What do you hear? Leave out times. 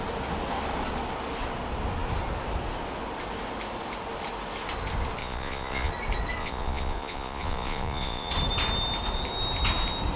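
Freight cars rolling on the rails: wheels rumbling and clacking.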